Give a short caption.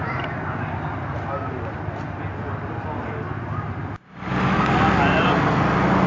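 Street traffic with indistinct voices: a steady wash of road noise.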